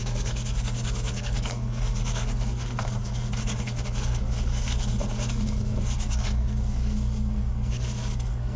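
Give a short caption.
Rubbing and scratching of the laptop's CPU cooler being wiped clean of old thermal paste.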